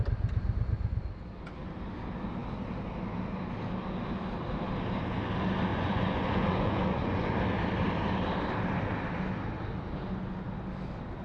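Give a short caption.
Mirage 250 custom motorcycle's V-twin engine running at low speed with a steady pulsing beat, growing louder.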